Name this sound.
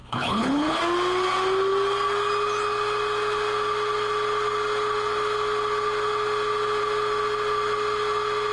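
vacuum motor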